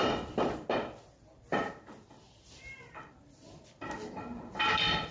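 A cat meowing: several short, high calls, the loudest near the end.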